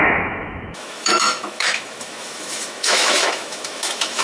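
Cooking oil spray hissing, muffled, onto a nonstick frying pan, then a few sharp clinks and knocks of the pan and can on the gas hob. Another short hiss with clicks follows about three seconds in.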